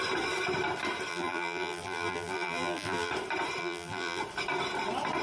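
Hand-turned stone quern (chakki) grinding: the upper millstone is turned against the lower by its wooden handle, a continuous grinding rasp with irregular clicks and knocks, as pulses are cracked into dal.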